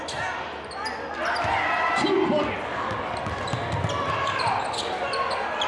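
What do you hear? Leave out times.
Live basketball game sound in a large gym: a basketball bouncing on the hardwood court under the continuous chatter of the crowd, with loud shouts rising out of it several times.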